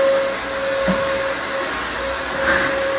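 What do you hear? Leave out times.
Vacuum cleaner motor running steadily: a constant whine over a rushing hiss.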